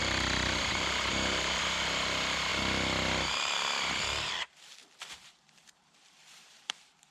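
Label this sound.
power tool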